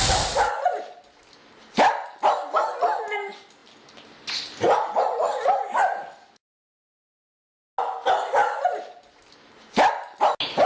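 A fountain's splashing water stops abruptly about half a second in. After it, a dog barks and yips in short, sharp bursts, broken by a silent gap of about a second and a half in the middle.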